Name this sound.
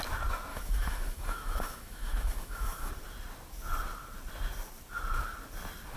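footsteps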